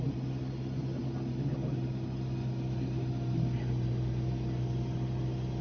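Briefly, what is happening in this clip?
Fendt 311 Vario tractor's four-cylinder diesel engine running steadily under load, heard from inside the cab, a constant drone.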